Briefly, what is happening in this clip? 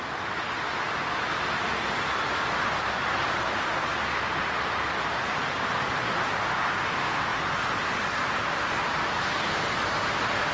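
Steady jet engine noise from an Embraer ERJ-195 touching down and rolling out on the runway.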